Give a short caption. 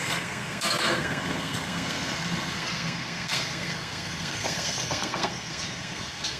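Scattered light clicks and taps from handling and brushing a motorcycle carburetor in petrol over a metal bowl.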